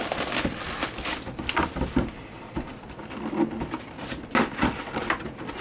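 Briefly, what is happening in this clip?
Cardboard collectibles box being handled and turned over: scattered knocks and scrapes with some rustling of cardboard and plastic.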